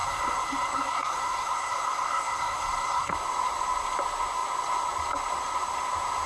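Underwater ambience picked up by a submerged camera rig: a steady hum with about five sharp clicks at irregular intervals.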